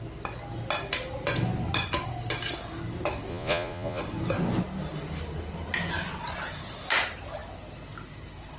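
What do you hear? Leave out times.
Plastic spoon scraping shredded chicken off a ceramic plate into an aluminium karahi of stock, with irregular taps and clinks of spoon against plate and pan.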